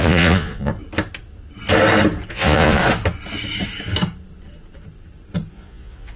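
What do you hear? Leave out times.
Cordless drill-driver running in repeated short bursts as it drives screws into a wooden wall panel.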